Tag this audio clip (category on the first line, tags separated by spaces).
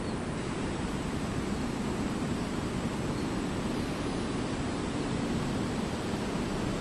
Soundscapes > Nature
modified-soundscape weather-data Dendrophone artistic-intervention data-to-sound nature phenological-recording soundscape field-recording sound-installation raspberry-pi natural-soundscape alice-holt-forest